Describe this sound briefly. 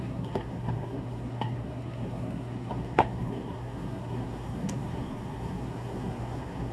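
Steady low electrical hum of kitchen appliances.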